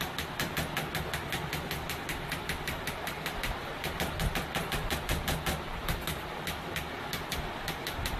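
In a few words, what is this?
clicking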